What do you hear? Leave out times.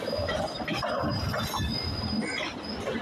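Passenger train coaches rolling past close by, wheels clattering over the rail joints.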